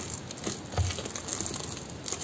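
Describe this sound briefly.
Wooden spoon stirring and working flour into a soft dough in a glass bowl: continuous scraping and crumbly mixing noise with occasional sharp taps of the spoon against the glass.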